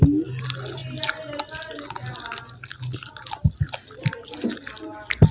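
Close-up eating sounds of crispy fried chicken being picked apart by hand and chewed, with wet mouth smacks and sharp clicks. A low hum stops about halfway through.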